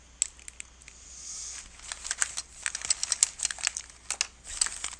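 Crinkling and rustling full of sharp little clicks and crackles. It starts sparse and gets busier from about one and a half seconds in.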